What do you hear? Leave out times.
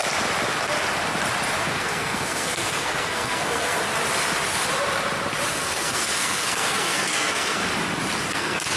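Ice hockey play in a rink: a steady haze of skates on the ice and arena noise, broken several times by sharp knocks of sticks and puck.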